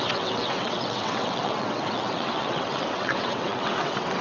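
Birds giving a few short, sharp calls over a steady outdoor hiss.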